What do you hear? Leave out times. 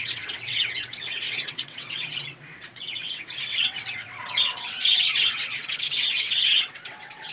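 Many small birds chirping and squawking in busy, overlapping bursts that come and go, with a few short whistled notes in between.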